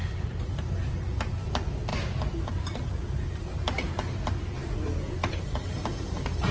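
Chopsticks and utensils clicking and tapping against dishes, a dozen or so separate clicks, over a steady low hum. There is a short rustling hiss near the end.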